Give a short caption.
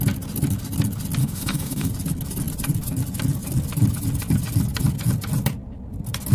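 Plastic spirograph design ruler being turned by a pen: the toothed disc rolling inside the geared ring gives a low, uneven rattling rub with many small clicks of the plastic teeth, along with the pen scratching on the paper.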